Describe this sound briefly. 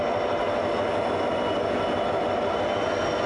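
Freight train's diesel locomotives, SCT008 and LDP003, running slowly past as the train slows to a stop on the loop.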